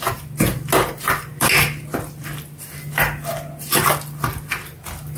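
A spoon stirring thick semolina and gram-flour batter with chopped vegetables in a stainless-steel bowl: irregular clicks and scrapes of the spoon against the bowl, with soft squelches of the batter.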